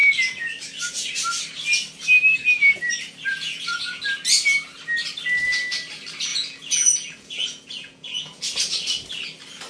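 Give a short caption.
Caged cockatiels chirping and squawking almost without pause.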